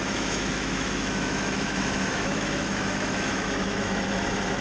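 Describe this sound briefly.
An engine running steadily, a constant hum that holds the same pitch throughout.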